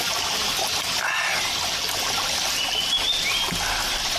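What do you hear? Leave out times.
Small mountain stream trickling steadily over rocks.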